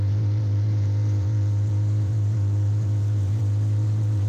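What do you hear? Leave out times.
Auto-rickshaw engine running at a steady speed: a loud, even drone that holds one pitch throughout.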